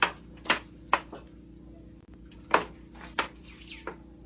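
About eight short, sharp clicks or taps at irregular intervals, over a steady low hum.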